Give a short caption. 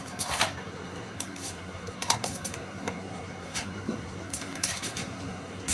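Scattered light clicks and taps of small objects being handled, over a steady low hum.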